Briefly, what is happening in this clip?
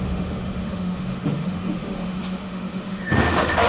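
Inside a tram at a stop, under a steady electrical hum.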